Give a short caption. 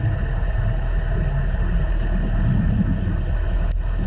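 Underwater ambience picked up by a camera in the water.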